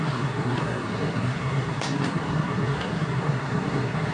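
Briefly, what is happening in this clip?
Steady hum of an air fryer's fan running as it preheats. A few sharp clinks of a metal fork on a ceramic plate.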